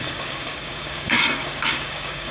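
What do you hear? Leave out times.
Chef's knife chopping a carrot on a wooden chopping board: four sharp, unevenly spaced knocks as the blade strikes through to the board.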